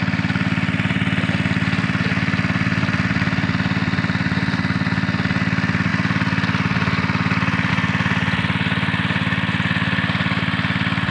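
Small portable engine-driven water pump running steadily under load, pumping water through its hoses. The engine holds an even, unchanging chug throughout.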